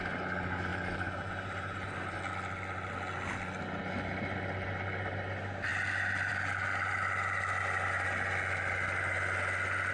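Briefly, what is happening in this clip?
Crawler tractor's diesel engine running steadily as it tills a flooded paddy field.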